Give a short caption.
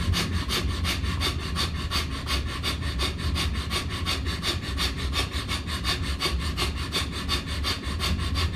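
A man's rapid, forceful breaths in a yogic breathing exercise.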